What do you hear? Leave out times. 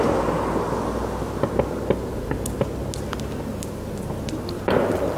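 Distant fireworks shells bursting.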